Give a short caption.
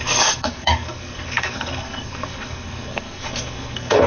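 Eating sounds from a big mouthful of spicy stir-fried gopchang: a noisy slurp as the bite goes in.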